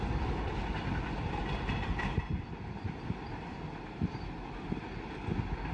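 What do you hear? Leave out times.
Freight train of covered goods wagons rolling past on the rails, the wheels clattering over rail joints.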